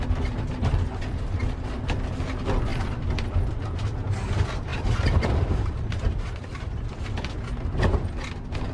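Motorhome driving on a dirt road, heard from inside the cab: a steady engine and road rumble with frequent knocks and rattles as it goes over the rough surface.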